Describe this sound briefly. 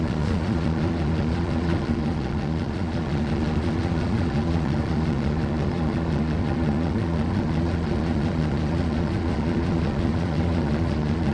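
Heavy machine engine idling steadily, heard from inside the operator's cab, with a constant hum and no pile-hammer strikes.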